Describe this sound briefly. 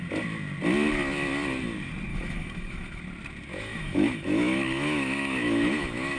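Kawasaki KX250F four-stroke single-cylinder motocross engine under hard riding, its pitch repeatedly climbing and dropping as the throttle is opened, shifted and rolled off.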